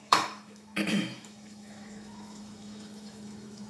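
Two short knocks, about half a second and half a second in, then the faint steady hiss of a lit gas stove burner under an empty pan, with a low hum throughout.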